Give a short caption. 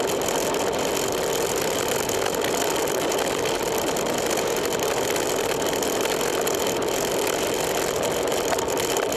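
Steady wind rush on a bicycle-mounted camera's microphone as a road bike descends at speed, unbroken throughout.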